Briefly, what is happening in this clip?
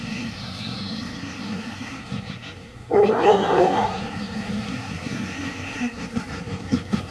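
Electric drive motor of a Power Wheels ride-on toy Corvette running with a steady whine as it drives over grass.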